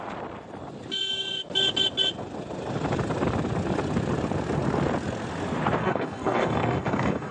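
A vehicle horn honks twice in quick succession about a second in. It is followed by the rumble and jolting of the vehicle driving on a rough dirt road.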